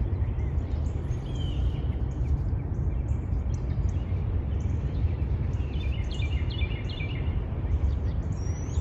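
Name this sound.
bird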